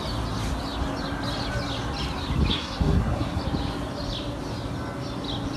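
Small birds chirping: many short, high chirps repeating irregularly, over a faint steady low hum.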